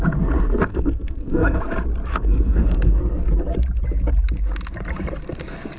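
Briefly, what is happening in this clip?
Water churning and gurgling around an underwater camera, a steady low rumble under irregular splashing noise.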